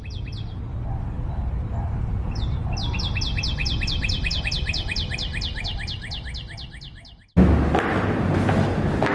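A bird's rapid trill of repeated falling chirps, about seven a second: a short burst near the start, then a longer run of about four and a half seconds, over a low steady hum. The sound cuts off abruptly about seven and a half seconds in.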